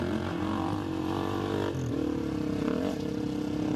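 Sidecar motocross outfit's engine running hard under throttle; its pitch climbs for about two seconds, then drops suddenly and holds steadier.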